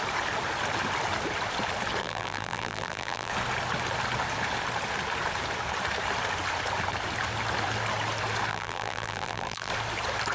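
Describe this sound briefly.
Steady rush of a river.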